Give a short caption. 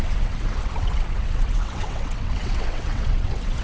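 Wind buffeting the microphone: a loud, steady low rumble that swells with the gusts.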